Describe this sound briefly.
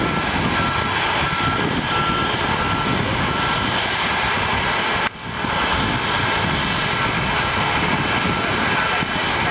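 Jet airliner engines running with a steady roar and a faint high whine.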